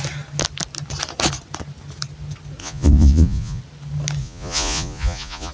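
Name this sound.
rustling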